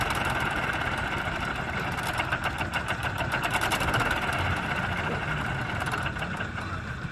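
Old Zetor tractor's diesel engine idling steadily, with an even, rhythmic exhaust beat.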